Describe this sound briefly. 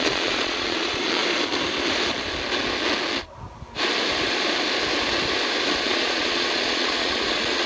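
AM static hissing from a V115 portable AM/FM/SW radio's speaker, with no station coming through.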